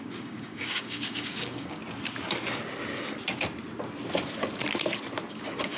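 Hands in gloves working rubber coolant and vent hoses and a spring hose clamp with hose clamp pliers: rubbing and rustling, with several sharp clicks of metal and plastic parts.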